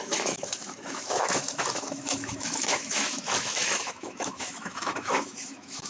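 A long cardboard box being handled and turned over: scraping and rustling with scattered taps, two sharp clicks a little over two and about three seconds in.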